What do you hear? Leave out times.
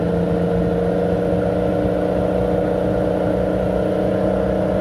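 A 1999 Jeep Cherokee XJ's 4.0L straight-six, straight-piped with its muffler deleted, is warm-started at the exhaust tip.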